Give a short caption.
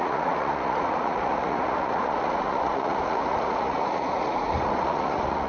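Fast river water rushing steadily.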